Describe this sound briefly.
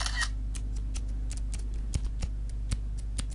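Close-miked ASMR trigger sounds.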